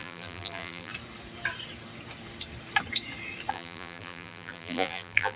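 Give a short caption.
Two people eating rice by hand from steel plates: faint scattered clicks and scrapes of fingers against the metal, with quiet chewing.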